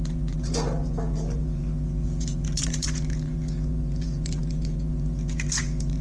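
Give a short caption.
Steady hum made of several low held tones, unchanging throughout, with a few brief hissing and clicking sounds on top.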